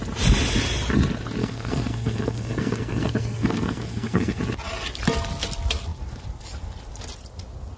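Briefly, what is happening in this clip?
Duck broth boiling in a cast-iron gamasot cauldron.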